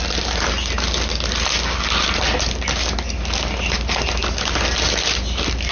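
Packaging crinkling and rustling as it is handled, an irregular run of small crackles.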